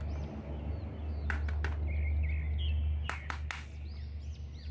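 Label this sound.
toy figure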